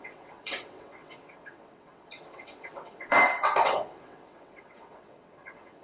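Scattered light knocks and clinks of kitchenware as a saucepan is emptied into a tall measuring container and an immersion blender is set into it, with one loud knock about three and a half seconds in.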